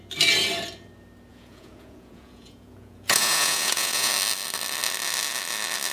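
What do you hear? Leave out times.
MIG welding arc on mild steel square tubing, running steadily with an even frying hiss as a bead is laid.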